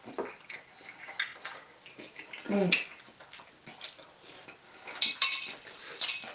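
Eating sounds: a metal fork clinking and scraping against the dishes while soft dumplings are chewed, with a quick run of clinks about four and a half seconds in. A short voiced "mm" about two and a half seconds in.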